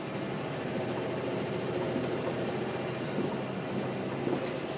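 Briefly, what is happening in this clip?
The Caterpillar C-13 ACERT diesel engine of a NABI 416.15 transit bus running steadily.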